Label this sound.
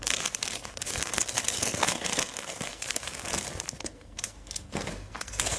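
paper wrapper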